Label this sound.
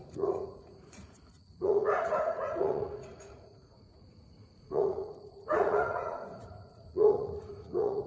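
dog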